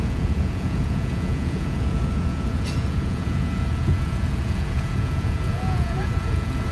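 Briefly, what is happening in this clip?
Airliner cabin noise while the plane taxis: a steady low rumble from the engines and air system.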